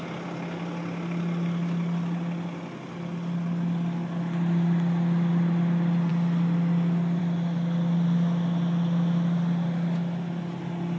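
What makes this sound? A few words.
truck engine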